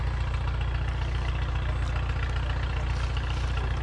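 An engine idling steadily: a low, even drone with a fast regular pulse that does not change.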